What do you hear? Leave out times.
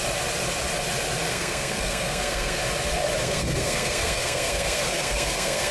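Liquid nitrogen hissing as it boils off in a copper LN2 pot while it is poured down toward full pot, growing gradually louder.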